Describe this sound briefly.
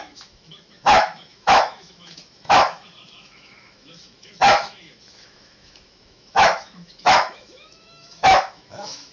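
Small dog barking at another dog: about thirteen short, sharp barks, spaced unevenly and often in quick pairs.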